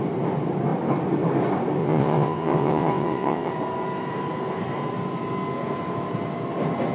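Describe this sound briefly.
Running sound inside a JR Kyushu 303 series electric train's motor car at speed: a steady traction-motor whine over a wheel-on-rail rumble, with bursts of clicks from the wheels over rail joints.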